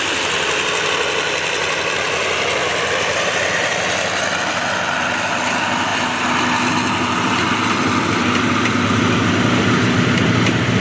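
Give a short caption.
A train departing past.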